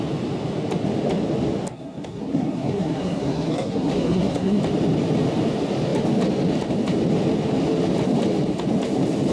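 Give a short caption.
JR East E6 series Komachi Shinkansen train departing and rolling past, with a steady rumble and wheels clacking over rail joints and points.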